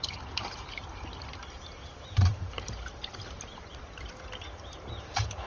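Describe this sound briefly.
Water splashing and trickling as pieces of raw fish are washed by hand in water and vinegar.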